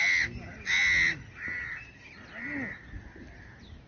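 Crows cawing: two loud, harsh caws in the first second and a half, then several fainter caws.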